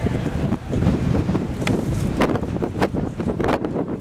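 Wind buffeting the camcorder's microphone, a loud low rumble with several sharp crackles in the second half.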